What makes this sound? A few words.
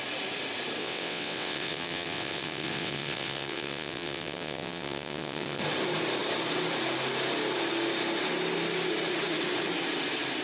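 motor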